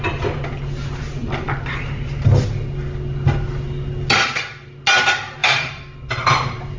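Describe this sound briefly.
Dishes and cutlery clattering at a kitchen sink: scattered knocks and clinks of plates and utensils being handled and set down.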